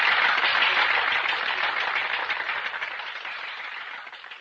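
Crowd applauding, a dense patter of many hands clapping that fades away steadily.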